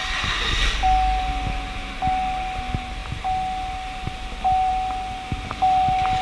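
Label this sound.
car chime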